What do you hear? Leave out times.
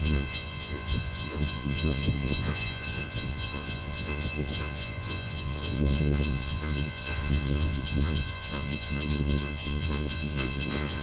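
Edison No. 1 4-4-0 steam train running along the track: an uneven low rumble that swells and falls irregularly, with a steady high whine throughout.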